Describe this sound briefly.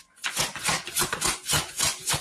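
A deck of tarot cards being shuffled by hand.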